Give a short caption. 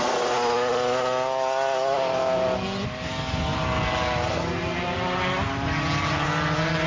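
Honda RS250 two-stroke racing motorcycles running at high revs on the track. Their engine notes climb in pitch and drop sharply several times.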